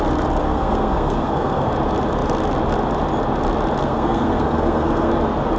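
Steady road and engine noise heard from inside the cabin of a car driving along a concrete road, with the tyres running on the pavement.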